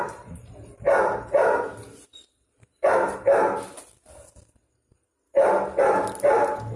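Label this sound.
dog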